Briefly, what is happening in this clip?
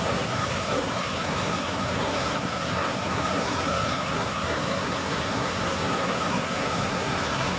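Two diesel tractor engines, a Mahindra and a Mahindra Trakstar, running hard as the tractors pull against each other in a tug-of-war, a loud steady drone.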